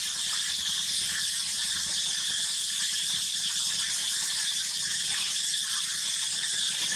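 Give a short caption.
A steady, high-pitched insect chorus, buzzing without a break and swelling and fading in a slow, regular wave.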